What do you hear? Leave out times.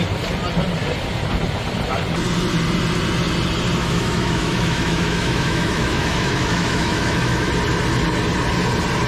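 High-pressure drain jetter running steadily, its pump motor holding a low hum.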